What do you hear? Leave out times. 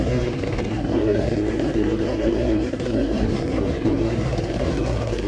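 Honda CR500's 491 cc single-cylinder two-stroke engine running under load, its revs rising and falling again and again with the throttle.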